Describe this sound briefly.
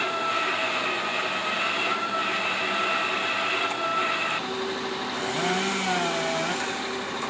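Heavy diesel forestry machinery running steadily.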